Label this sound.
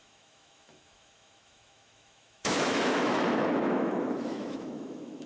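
gunshot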